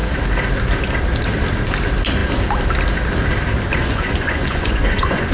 Muzej norosti, Museum des Wahnsinns, courtyard, Trate, Slovenia - rain, temporary fontain, train
Zgornja Velka, Slovenia, 20 June 2015